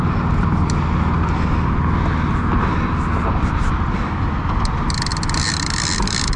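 Steady low rumble of wind buffeting the microphone over choppy water. About four and a half seconds in, a fishing reel's clicker buzzes in a fast run of clicks for about a second as a fish takes line on the rod in the holder: a bite.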